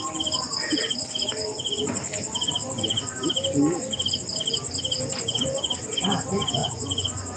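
Night insects calling: short cricket-like chirps, each a quick trill, repeating about two to three times a second over a steady, high, fast-pulsing buzz.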